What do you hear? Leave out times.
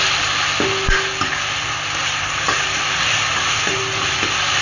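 Chopped tomatoes and shallots sizzling in hot oil in a metal kadai while a steel ladle stirs them.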